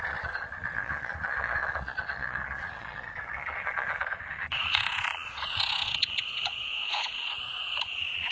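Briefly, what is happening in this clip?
Frogs calling: a steady trilling chorus.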